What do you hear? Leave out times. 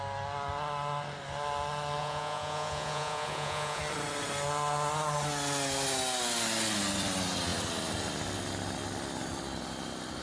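Pocket bike's small engine revving as it is ridden.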